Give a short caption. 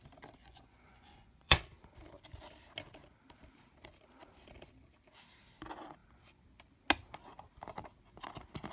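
Plastic DVD case being handled.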